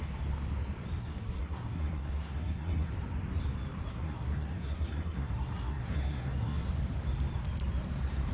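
Crickets trilling steadily over a low, steady rumble, with one sharp click about seven and a half seconds in.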